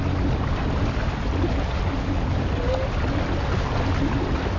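Sea-Doo Fish Pro personal watercraft engine running steadily at low speed, with water washing past the hull.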